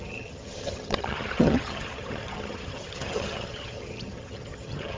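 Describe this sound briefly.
Water sloshing and lapping at a waterhole.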